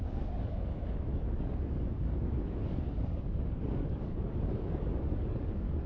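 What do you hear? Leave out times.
Steady low rumble of a car driving: tyre and wind noise, even throughout.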